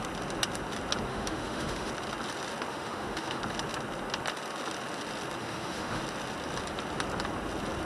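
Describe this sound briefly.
Cabin sound of a 1998 Toyota 4Runner driving in the rain: steady tyre and road noise on wet pavement with rain hitting the windshield, and scattered sharp ticks of drops striking the glass.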